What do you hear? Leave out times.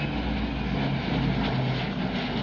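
Formation flypast of an Avro Lancaster flanked by a Panavia Tornado GR4 and an F-35B Lightning II. A loud, steady jet roar mixes with the drone of the Lancaster's four Merlin piston engines.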